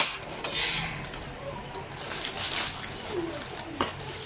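Aluminium foil crinkling and tearing as it is pried open with a metal fork, with sharp clinks of the fork against a ceramic plate at the start and again about four seconds in.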